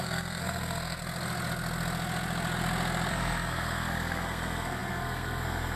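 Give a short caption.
John Deere 5050D 4WD tractor's three-cylinder diesel engine running steadily under load while it pulls a tillage implement through the soil. It grows louder as the tractor draws near.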